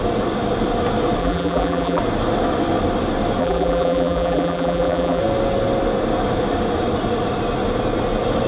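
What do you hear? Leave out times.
Steady rush of airflow in a glider cockpit.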